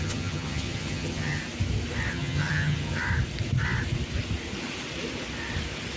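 Crows cawing: a string of short, faint calls every half second to second, with a low rumble underneath.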